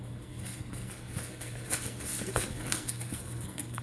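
Italian greyhound walking in dog boots on a hard floor: an irregular patter of soft footfalls, over a steady low hum.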